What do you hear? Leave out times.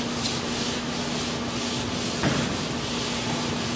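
Board duster rubbing across a chalkboard in repeated back-and-forth strokes, erasing chalk writing; faint, over a low steady hum.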